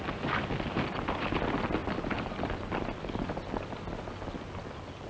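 Horses' hoofbeats on dirt as riders ride off, fading away, over the steady hiss of an old film soundtrack.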